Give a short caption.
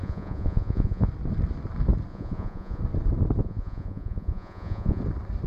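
Wind buffeting the microphone, an uneven low rumble that surges in frequent gusts.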